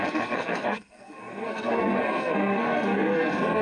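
AM radio receiver scanning the medium-wave band: a weak station buried in static, a brief mute about a second in as it steps to the next frequency, then a Spanish-speaking station fading up through the static.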